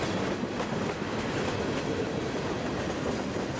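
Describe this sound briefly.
Freight train's cars (tank cars, covered hoppers, gondolas, boxcars) passing close by: a steady rumble of steel wheels rolling on the rails.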